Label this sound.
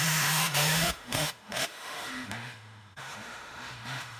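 dirt bike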